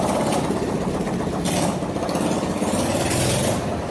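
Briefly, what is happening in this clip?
A small engine running steadily with a fast, even pulse.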